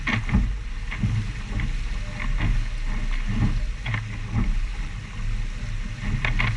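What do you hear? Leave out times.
Wind buffeting the hull-mounted camera's microphone over water rushing past a Musto Skiff's hull at speed.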